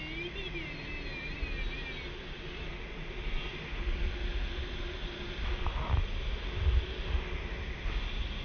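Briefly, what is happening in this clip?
K13 glider's audio variometer tone wavering up and down in pitch over the rush of airflow around the cockpit, the vario reading erratically.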